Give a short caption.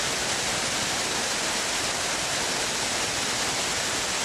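Steady, even rushing of running water, like a forest stream or waterfall.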